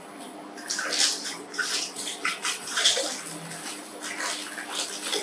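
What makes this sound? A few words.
snack packet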